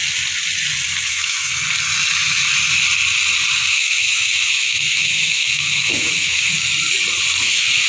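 Spice-marinated fish pieces sizzling on a hot oiled grill pan, a steady hiss with a faint low hum underneath.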